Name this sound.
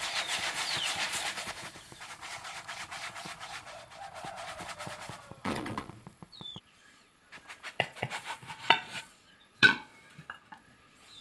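frying food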